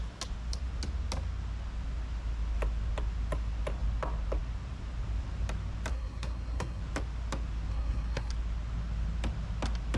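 Knife chopping on a wooden cutting board: runs of sharp strikes about three a second, with short pauses between runs.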